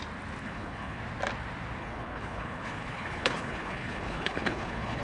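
Steady outdoor background noise with a low hum, crossed by a few sharp clicks and taps: the loudest comes about three and a half seconds in, and three follow in quick succession soon after.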